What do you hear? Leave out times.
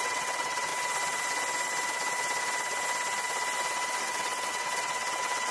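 Steady turbine engine whine, several high tones held over a rushing noise, shifting slightly in tone a few times.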